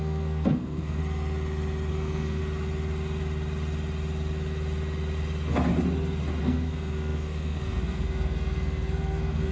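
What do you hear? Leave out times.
Volvo MCT125C compact track loader's 74 hp JCB diesel running steadily as the machine drives on its rubber tracks.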